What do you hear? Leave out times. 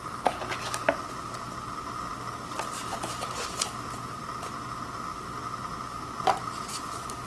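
Paper instant-noodle cup and its foil lid being handled.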